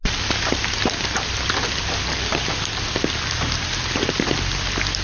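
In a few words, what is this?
rain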